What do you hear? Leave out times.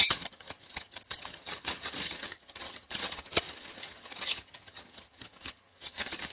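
Rustling and scattered clicks.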